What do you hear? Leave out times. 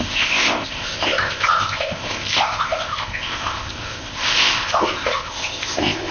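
Water splashing and sloshing at the bottom of a well as a person moves through it, in uneven surges, with scattered knocks and drips.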